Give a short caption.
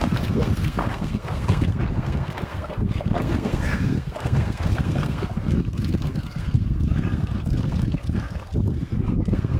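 Water splashing and sloshing as a person wades through knee- to shin-deep lake water with a dog moving alongside.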